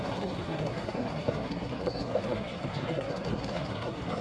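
Fowler B5 compound steam road locomotive on the move, hauling a wagon: a steady running noise from the engine and its wheels on the road.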